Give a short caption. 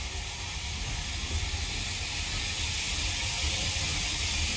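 Steam locomotive 257 Squadron, a Bulleid Battle of Britain class Pacific, approaching slowly with a steady hiss of steam over a low rumble of wheels on rail.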